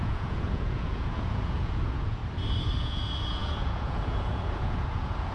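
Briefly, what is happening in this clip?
Road traffic heard from a moving car: a steady low rumble of engine and road noise, with short vehicle horn honks from surrounding traffic again and again.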